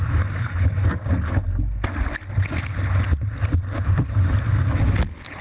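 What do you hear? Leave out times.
Water rushing and splashing over a board-mounted GoPro Hero2 in its waterproof housing, with wind buffeting the case as the board is paddled and ridden through a wave. It is a loud, steady rush with a heavy low rumble that dips briefly a few times.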